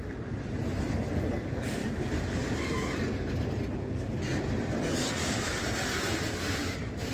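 Freight train of steel-coil flat wagons rolling past at close range: a steady, loud rumble of steel wheels running on the rails.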